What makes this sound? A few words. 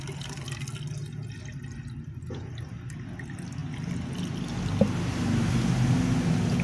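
pouring water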